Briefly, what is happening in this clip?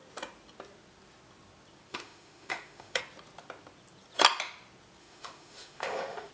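Plastic LEGO DUPLO bricks clicking and clacking as they are pressed onto a stacked tower and handled, in irregular single clicks with a few sharper knocks.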